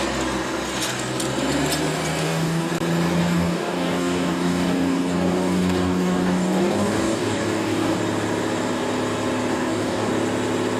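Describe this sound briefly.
Tractor engine running steadily to drive a Kaweco vacuum tanker's pump while the tanker sucks slurry up through a crane-mounted suction hose.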